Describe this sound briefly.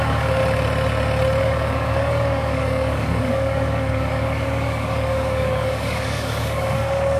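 Farm tractor engine running steadily under load while pulling a harrow through soil, with a steady whine above the low engine note. It fades gradually as the tractor drives away.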